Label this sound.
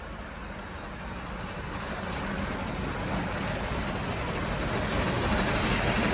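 steam train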